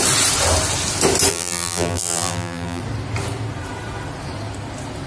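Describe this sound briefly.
A spatula stirring thick moong dal in a metal wok on the stove, with a low sizzle and several sharp clacks of the spatula striking the side of the wok.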